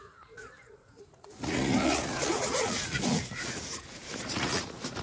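Tent door zipper being pulled open, with the nylon tent fabric rustling and shifting, starting about one and a half seconds in. Before it, faint bird chirps.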